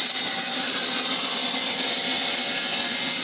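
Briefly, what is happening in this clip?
Table saw running steadily with a high whine as a turned wooden spindle, clamped in a sliding jig, is pushed into the blade for a partial-depth cut.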